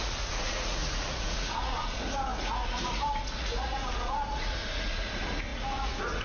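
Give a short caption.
Indistinct, muffled voices come and go over a steady loud noise with a low hum running under it.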